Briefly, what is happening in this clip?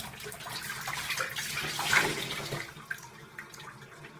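Bathtub faucet running, water pouring into the tub and over a washcloth held under the stream.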